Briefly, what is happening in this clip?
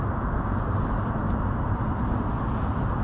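Steady low hum of an Old Town ePDL 132 kayak's battery-assisted pedal drive pushing the kayak along, with a water rush underneath.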